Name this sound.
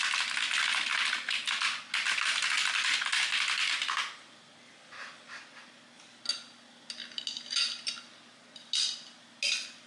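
keyboard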